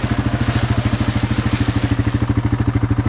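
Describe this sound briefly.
A small off-road vehicle engine runs steadily while riding.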